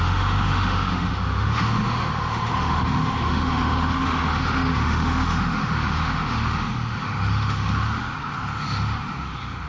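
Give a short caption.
Kubota M6040SU tractor's diesel engine running under load, its pitch rising and falling as it works, with a few sharp cracks along the way.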